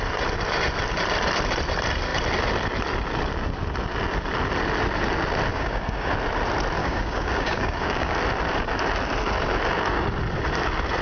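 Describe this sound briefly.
Steady rush of wind over a helmet-mounted camera mixed with the continuous noise of a drift trike's wheels rolling fast on asphalt downhill.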